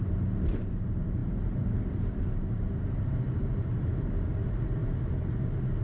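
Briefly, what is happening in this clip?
Pontiac Fiero's swapped supercharged 3800 V6 (L67) driving at a steady pace: a continuous low engine and road drone that holds an even level, with no revving.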